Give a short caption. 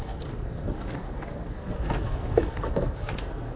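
Small waves lapping and slapping irregularly against the hull of a small boat on choppy open sea.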